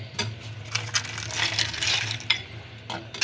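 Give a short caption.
Ice cubes clinking and rattling against glass bowls as they are taken out of one bowl by hand and dropped into another holding watermelon pieces in syrup.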